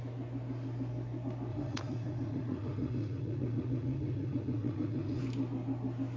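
Steady low mechanical hum with a fluttering layer just above it, with a sharp click about two seconds in and a few fainter clicks near the end.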